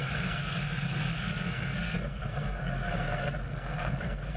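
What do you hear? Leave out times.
An engine running at a steady speed, with low rumble from wind on the microphone.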